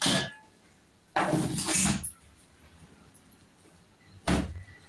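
Kitchen knife cutting into a whole green pumpkin resting in a steel plate: four bursts of knocking and scraping, the second lasting nearly a second.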